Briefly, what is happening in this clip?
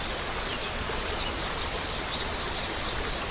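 Creek water running steadily.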